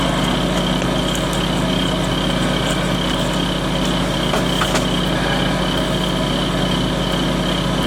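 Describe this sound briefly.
Steady low background hum with a thin high whine above it, and a few faint clicks scattered through.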